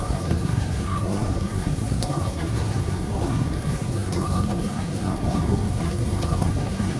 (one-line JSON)
{"title": "Różana, Siemianowice Śląskie, Polska - Dishwasher", "date": "2019-04-30 22:00:00", "description": "Dishwasher sounds\nTascam DR-100 (UNI mics)", "latitude": "50.31", "longitude": "19.04", "altitude": "276", "timezone": "GMT+1"}